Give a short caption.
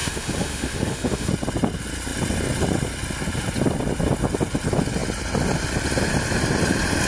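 Engine of a homemade ATV on giant low-pressure tyres, running steadily as it drives across snow.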